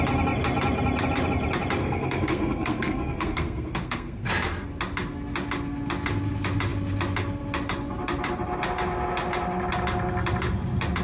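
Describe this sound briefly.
Experimental live sound piece: dense, irregular clicking, like mechanical metronomes ticking out of step, over layered sustained tones.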